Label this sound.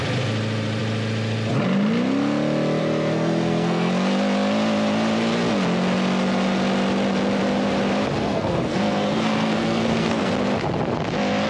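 race truck engine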